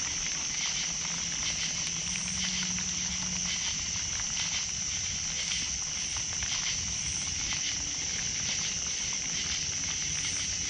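A night-time chorus of crickets or similar insects: a steady, high trill with a fainter pulsing chirp above it.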